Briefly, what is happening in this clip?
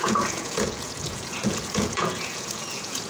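Chicken masala bubbling and sputtering in a metal pot as it is stirred with a wooden spoon, with scattered sharp pops and knocks; its cooking liquid is nearly boiled away.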